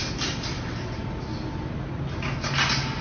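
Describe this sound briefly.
Steady low mechanical hum in a concrete tunnel, with a handful of sharp knocks and clatters scattered through it, such as a door or metal fittings being handled.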